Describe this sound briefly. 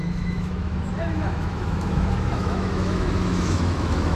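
City street traffic: car engines running and passing by at close range.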